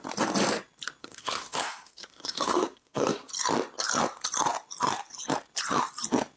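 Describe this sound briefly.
A person biting into and chewing chunks of white ice close to the microphone.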